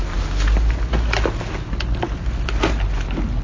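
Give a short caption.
Footsteps in fresh snow on a pavement.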